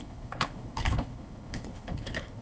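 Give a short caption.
Typing on a computer keyboard: a search query keyed in short bursts of keystrokes with brief pauses between them.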